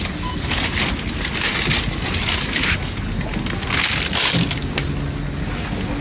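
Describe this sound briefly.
Irregular rustling and crinkling over a low steady rumble.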